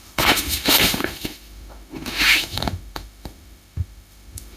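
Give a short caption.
Paper page of a large picture book being turned and smoothed flat: a few short rustles and crinkles.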